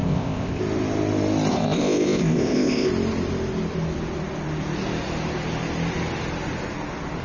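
Street traffic, with a motor vehicle passing close by: its engine swells to the loudest point about one and a half seconds in, then fades back into the steady traffic noise.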